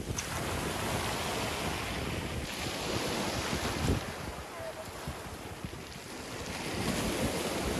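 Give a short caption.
Small waves breaking and washing back over a shingle beach.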